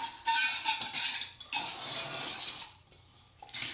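Metal tub spout being screwed by hand onto its threaded pipe nipple: metal scraping and clinking on the threads, with short squeaks early on, dying away after about three seconds, then a single click near the end.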